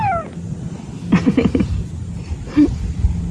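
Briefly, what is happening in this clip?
Orange tabby cat giving several short meows.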